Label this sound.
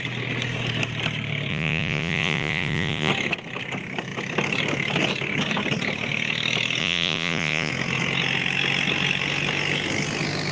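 ATV engine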